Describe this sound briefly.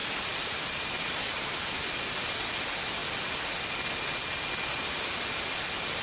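Steady loud hiss of analogue video static (snow).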